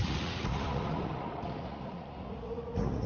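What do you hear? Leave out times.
Volleyball being struck and rebounding off the walls and floor of an enclosed racquetball court during a wallyball rally.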